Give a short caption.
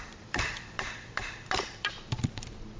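Wood being split for kindling with a Neanderthart Lusievo bushcraft knife: the blade is driven down through a small stick on a wooden stump with repeated sharp knocks.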